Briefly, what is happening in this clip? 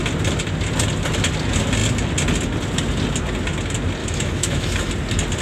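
Bus in motion.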